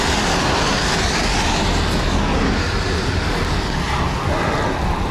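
A car passing on a wet road, the hiss of its tyres fading away as it goes.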